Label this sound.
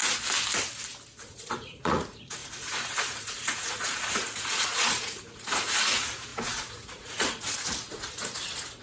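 rooster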